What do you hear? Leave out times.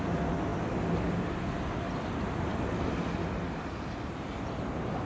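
Steady low rumble of wind and water with a faint engine hum from a small coastal cement carrier passing close by.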